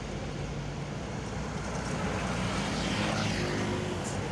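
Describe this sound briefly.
Road traffic close by: heavy trucks, cars and motorcycles passing one after another, each passing swelling and fading.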